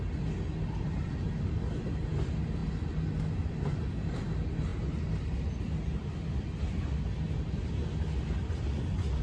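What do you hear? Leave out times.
Freight cars of a long manifest train rolling past close by.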